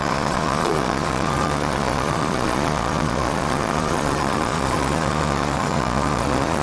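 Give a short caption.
Heavy diesel engines of a wheel loader and a stuck articulated rock truck running hard, their pitch and load shifting as the loader pulls on a chain to drag the truck out of the soft ground.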